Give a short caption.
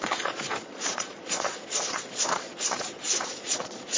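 Cardfight!! Vanguard trading cards being flipped off a stack one at a time.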